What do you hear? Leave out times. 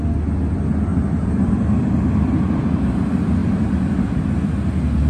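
Hidromek 310 tracked excavator's diesel engine running steadily under working load as the machine digs and moves through wet soil.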